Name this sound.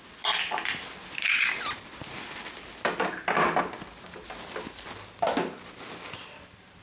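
glass jars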